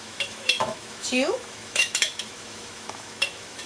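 Metal spoon scraping and clinking against the bottom of a glass jar as a thick sofrito and spice mix is scooped out: several sharp clinks and one short squeaky scrape about one and a half seconds in.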